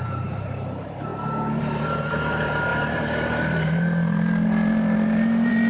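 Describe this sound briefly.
ATV engine running under way.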